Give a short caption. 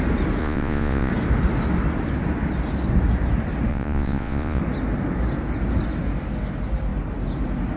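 Steady outdoor background rumble, heaviest in the low range, with scattered faint clicks.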